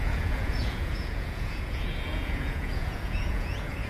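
Outdoor ambience: a steady low rumble with several short, faint bird chirps scattered through it.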